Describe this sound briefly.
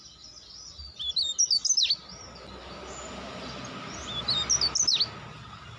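A caged tralis songbird singing.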